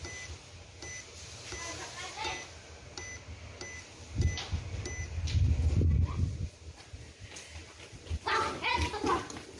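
Kett PM-450 grain moisture tester giving a short high beep at each press of its SELECT button, about twice a second through the first half, as it steps through its grain-type settings. A low rumble comes in the middle, the loudest sound, and a brief louder, voice-like burst comes near the end.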